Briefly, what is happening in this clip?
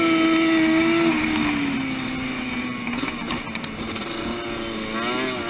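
Racing quad bike's engine heard from a camera mounted on the quad, revving hard with its pitch climbing and stepping down at each gear change.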